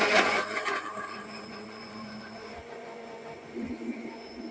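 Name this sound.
blender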